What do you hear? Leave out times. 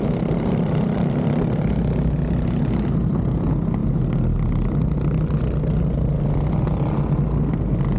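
Mini bike engines running steadily under way, a continuous engine drone whose note shifts a few times.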